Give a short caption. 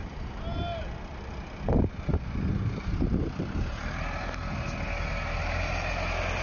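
Truck engine running steadily while a light truck is loaded onto a flatbed trailer.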